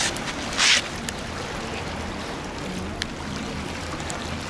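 Calm sea water lapping against rocks and a concrete jetty, a steady soft wash, with a short loud rush about a second in.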